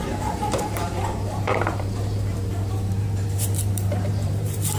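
Small kitchen knife clicking and scraping as garlic cloves are peeled by hand, with a louder knock about one and a half seconds in and a few light ticks later. A steady low hum runs underneath.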